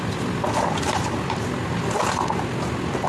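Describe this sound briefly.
Scattered light clicks and clinks of kitchen handling around a metal pot of chopped vegetables, over a faint steady hiss.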